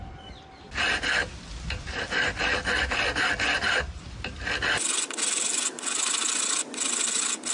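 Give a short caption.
Quick back-and-forth rasping strokes of hand shaping work on a small part.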